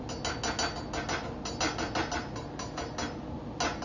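A serving utensil clinking and knocking against a pot and bowl as soup is dished out: a quick run of about twenty sharp clinks, five or six a second, then one more near the end.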